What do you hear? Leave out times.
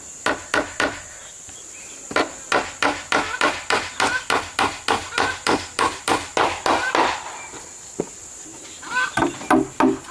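Hammer driving nails into wooden planks.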